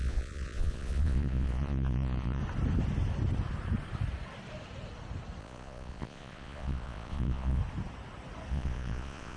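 Wind buffeting the microphone in uneven gusts, a low rumble over a steady hiss, with a single sharp click just after the start.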